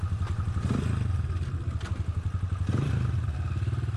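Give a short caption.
Motorcycle engine running on the move, its pitch rising and falling as the rider accelerates and eases off.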